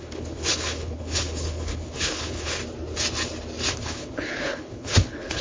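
Baseball trading cards being flipped through one at a time in the hands: soft, irregular flicks and slides of card stock, roughly two a second, with a sharper flick about five seconds in.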